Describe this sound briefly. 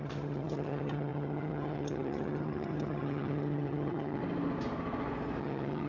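An engine or motor running steadily with a low, slowly wavering hum. A few light metallic clicks come from rivets and a rivet-setting tool being handled on a workbench.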